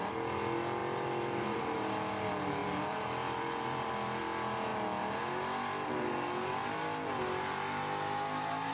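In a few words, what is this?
drag car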